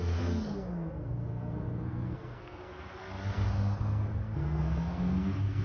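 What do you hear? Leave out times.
Japanese cars accelerating past one after another, their engines revving up through the gears. Each run climbs steadily in pitch and breaks off at a gear change, several times over.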